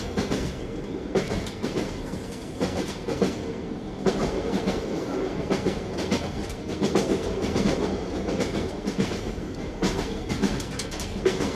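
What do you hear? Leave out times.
Russian passenger train carriage in motion, heard from inside: wheels clattering over the rail joints, giving repeated clicks and knocks over a steady low rumble.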